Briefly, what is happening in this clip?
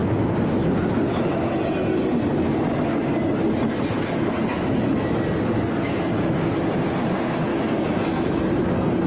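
Double-stack intermodal well cars rolling past: a loud, steady rumble of steel wheels on rail with a constant hum, broken now and then by a sharp clank.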